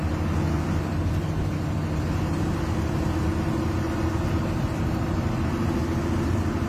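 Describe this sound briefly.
Hino 1J bus's diesel engine running hard at highway speed, heard from inside the cab, its pitch rising and falling.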